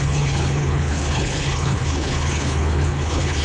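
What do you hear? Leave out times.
Kubota B2601 compact tractor's three-cylinder diesel engine running steadily as the tractor drives forward pushing its root rake grapple through the soil.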